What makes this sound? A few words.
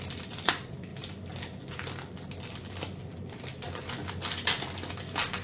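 card pack wrapper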